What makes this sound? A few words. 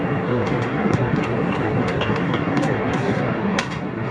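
skewers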